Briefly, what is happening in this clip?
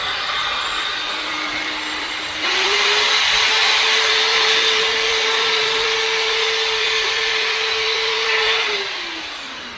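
Electric drill running while it enlarges holes in wooden blocks to take 5 mm nails.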